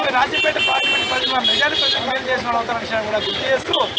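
A man speaking Telugu into a microphone, with vehicle horns honking two or three times in the traffic behind him.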